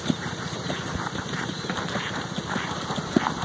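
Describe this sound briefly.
Hoofbeats of ridden draft horses cantering on a dirt arena: an irregular run of soft thuds.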